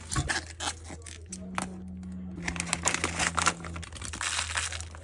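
Clear plastic bag crinkling and rustling as it is handled, a dense run of crackles that is busiest in the second half, over a low steady hum.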